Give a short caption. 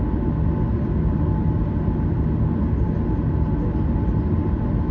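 Cabin noise inside a Boeing 737-800 as it taxis: the CFM56-7 engines run at low, steady power, a constant rumble with a steady whine over it.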